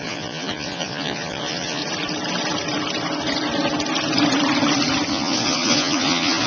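Hot oil in a 4-gallon Bayou Classic propane deep fryer sizzling and bubbling, growing louder about three and a half seconds in as a basket of wet, raw fries is lowered in and their moisture boils off. A steady low hum runs under the sizzle.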